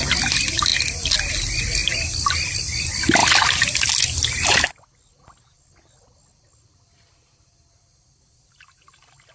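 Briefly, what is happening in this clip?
Water sloshing and trickling.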